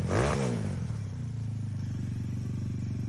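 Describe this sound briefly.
GY6 four-stroke single-cylinder engine in a Honda Ruckus, running through a Yoshimura exhaust.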